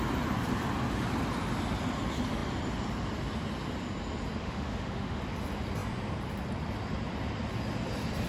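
Steady low rumble of distant city traffic, with no distinct events standing out.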